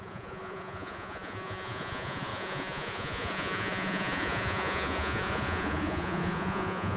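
Wismar railcar running along the narrow-gauge track past close by, its engine running with a steady low note and its wheels rolling on the rails. The sound grows louder from about halfway through as it draws alongside.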